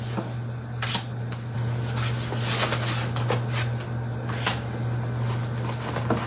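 Sheets of cardstock rustling and sliding as they are handled and laid down on a wooden desk, with a few short soft taps and clicks, over a steady low hum.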